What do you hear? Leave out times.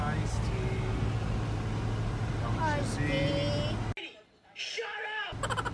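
Inside a moving car on a wet road: a steady low hum and tyre noise, with short bursts of voices now and then.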